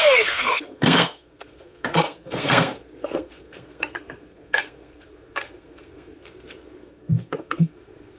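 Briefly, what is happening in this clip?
Table saw ripping a pine board.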